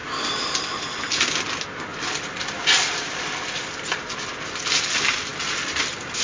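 Uncooked rice poured from a plastic zipper bag into a stainless steel bowl, with the bag rustling: several short rattling bursts, the loudest about two and a half seconds in.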